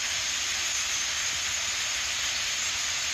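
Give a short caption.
A large flock of European starlings calling all at once, their overlapping chatter and whistles merging into a steady, high, hissing wash of sound with no single call standing out.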